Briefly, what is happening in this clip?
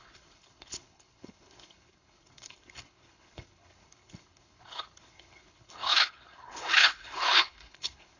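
Blue-and-gold macaws giving short, harsh squawks and croaks at irregular intervals, sometimes several in quick succession, with quiet gaps between.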